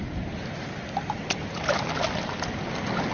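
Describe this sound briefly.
Shallow muddy water sloshing and trickling as a hand stirs it and lifts a plastic action figure out, with scattered small clicks and splashes.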